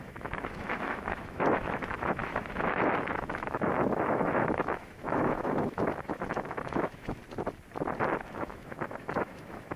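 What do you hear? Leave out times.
Mountain bike riding fast down a rough dirt singletrack: tyres rolling over dirt, roots and stones with a dense, irregular clatter of knocks and rattles from the bike, and wind noise on the microphone.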